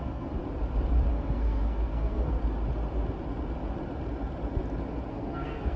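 Water running from a tap into a stainless steel sink while steel pots are washed, over a steady low rumble. The sound drops out for a moment near the start, and there is a faint metallic ring about five and a half seconds in.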